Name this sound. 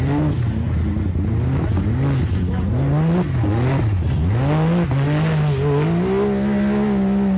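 UTV engine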